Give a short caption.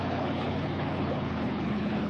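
Motorboat engine running steadily at speed, a low drone under the rushing hiss of wind and water spray.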